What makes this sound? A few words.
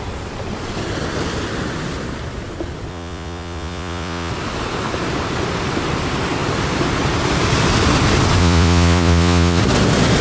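wind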